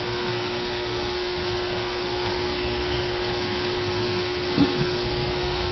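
Steady low hum over a faint even hiss, with one brief short sound about five seconds in.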